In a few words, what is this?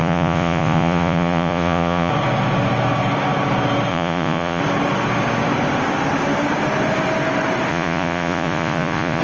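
freight train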